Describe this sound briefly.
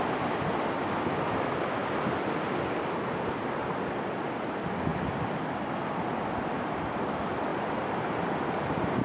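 Rushing stream water, a steady loud rush of noise.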